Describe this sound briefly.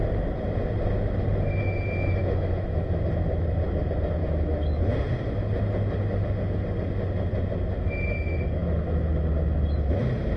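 1971 Ford Capri's 2.0-litre four-cylinder race engine heard from inside the cabin, running hard with revs rising through the gears.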